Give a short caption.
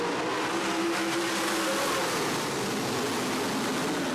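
A field of IMCA modified dirt-track race cars running around the oval, several engines heard together, their pitches rising and falling.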